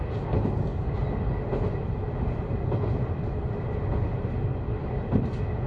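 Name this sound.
diesel train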